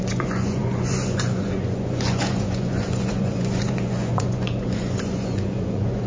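A person chewing food, with scattered soft clicks from the mouth, over a steady low hum.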